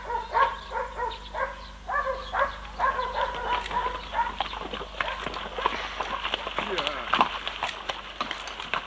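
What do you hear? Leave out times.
Hooves of a two-horse hay cart clopping on a rough, muddy dirt road.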